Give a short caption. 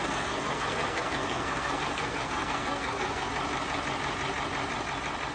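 Turbocharged Caterpillar diesel engine in a rat rod truck running steadily and loudly, with a fast low pulsing.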